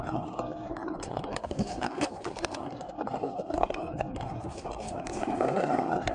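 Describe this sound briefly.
Handling noise from a phone being picked up off the ground and held.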